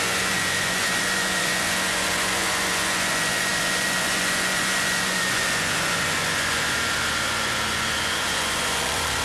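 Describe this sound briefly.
Honda Varadero's V-twin engine running at mid revs while riding through bends, with steady wind rush over the helmet.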